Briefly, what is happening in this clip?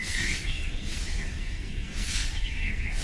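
Small birds chirping and twittering over a steady low background rumble.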